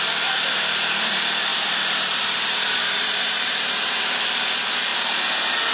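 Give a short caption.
Water-cooled circular stone-cutting saw cutting through a slab of natural rough stone: a loud, steady, hissing grind of the blade in the stone over the hum of its belt-driven electric motor.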